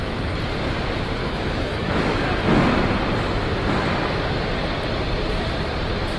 Hauptbahnhof, Munich 德國 - Station hall
walking in the Station hall
Munich, Germany, 11 May 2014, 08:44